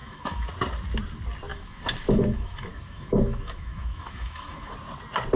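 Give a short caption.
Hands-on work at an ATV's front sprocket and chain: irregular metal clunks, clicks and scrapes as parts are fitted by hand.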